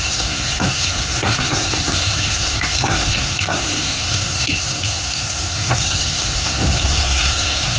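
Chopped beef liver and onions frying in oil in a nonstick pan: a steady sizzle with scattered sharp ticks and pops.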